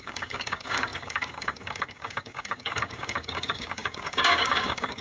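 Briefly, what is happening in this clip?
Carette tin-plate water elevator toy running: its chain of small buckets clatters steadily through the gears as they scoop water from the tank and tip it into the hopper, with water splashing and trickling back down.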